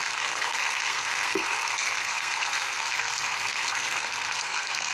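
Sliced onions sizzling steadily in hot oil and a little water in a frying pan, stirred now and then with a wooden spatula.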